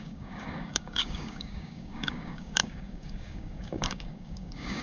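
A few sharp small clicks and snips, irregularly spaced, from tools and hooks as a lure is worked free from a deeply hooked asp's mouth.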